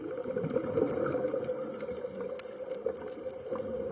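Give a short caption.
Scuba regulator breathing heard underwater.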